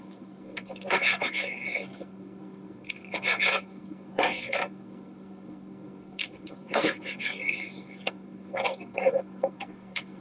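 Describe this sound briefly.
Knife slicing raw chicken breast into strips on a cutting board: irregular scraping strokes with a few sharp taps of the blade on the board, over a faint steady low hum.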